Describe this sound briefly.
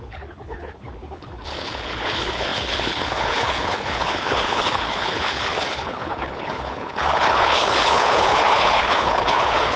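A large flock of free-range native chickens clucking and calling.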